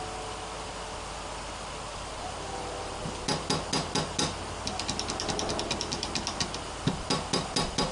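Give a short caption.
Gateron Red linear switches, seated in a bare aluminium plate with no PCB or keycaps, being pressed and released.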